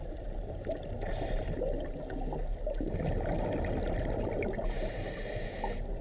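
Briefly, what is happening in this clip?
Scuba diver breathing through a regulator underwater.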